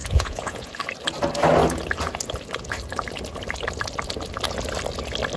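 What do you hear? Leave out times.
A pot of bitter ball soup, topped with red palm oil, bubbling at the boil, with a steady patter of small pops.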